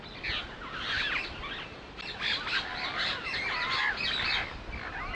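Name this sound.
bird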